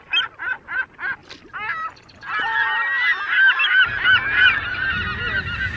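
A flock of birds calling. First comes a quick run of separate calls, then many birds call over each other from about two and a half seconds in.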